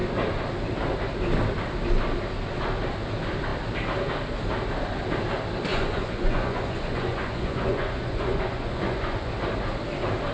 London Gatwick Airport (LGW), West Sussex, UK - airport walk
London Gatwick airport, walk to the shuttle station.
(Sony PCM D50, OKM2 binaural)
United Kingdom, European Union, 5 June 2013